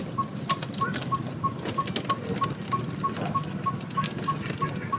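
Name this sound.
ticking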